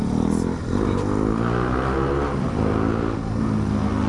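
Motorcycle engine accelerating under way. Its pitch climbs and drops back twice as it shifts up through the gears.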